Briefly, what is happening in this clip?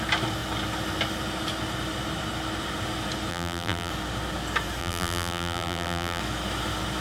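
JCB backhoe loader's diesel engine running steadily under load while the backhoe arm digs, with a steady hum and a few brief knocks scattered through.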